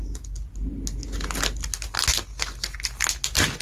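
A small silvery plastic bag crinkling as hands handle it and work it open, in short crackles that start about a second in and grow busier toward the middle.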